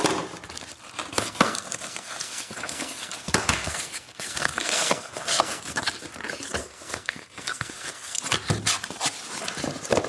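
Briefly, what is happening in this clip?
Cardboard inner case being opened by hand: packing tape torn and slit, and cardboard flaps scraping and rustling, with many small knocks and clicks as the box is handled.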